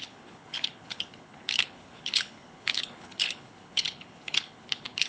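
HeShu Pyraminx Gear puzzle's plastic gear teeth clicking and clattering as its faces are twisted by hand, a short ratcheting burst about twice a second.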